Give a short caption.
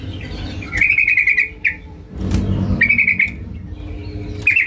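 Yellow-vented bulbul singing: loud, short bursts of fast chattering notes, repeated about a dozen times with brief gaps. A steady low hum runs underneath, with a few dull thumps.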